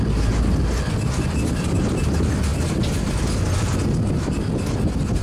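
A vehicle in motion: steady low rumble of engine and road noise.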